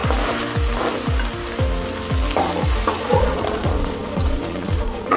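Hot oil sizzling in a frying pan as a metal spatula scrapes and lifts fried stuffed bitter gourds out, with a clatter about two and a half seconds in and another near the end. A steady low beat about twice a second runs underneath.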